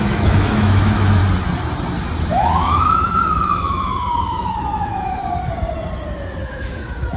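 Fire engine siren sounding on an approaching fire engine: one quick rise in pitch a couple of seconds in, then a long, slow wind-down. A low engine rumble runs under it at first.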